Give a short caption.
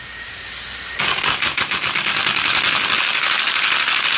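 Homemade compressed-air engine with a brass cylinder and valve, running on a hose air supply.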